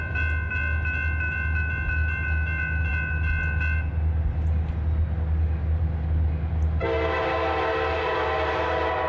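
Grade-crossing bell ringing at about three strikes a second as the gate arm comes down, stopping about three and a half seconds in. Near the end an approaching diesel locomotive sounds one long blast of its multi-chime air horn, about two and a half seconds long, over a low steady diesel engine rumble.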